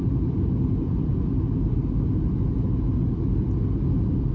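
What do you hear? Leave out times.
Steady low rumble inside the cabin of a Boeing 737-900ER in flight: its CFM56-7B turbofan engines and the airflow over the fuselage.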